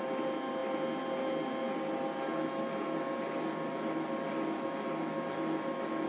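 Electric stand mixer running steadily, beating a sugar-and-egg cake batter. Its motor and gears give a constant-pitched hum.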